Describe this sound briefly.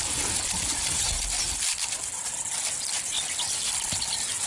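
African wild dog rolling on its back in dry grass to leave its scent, with soft rustling and a few brief knocks. Under it runs a steady hiss of bush ambience with scattered bird chirps.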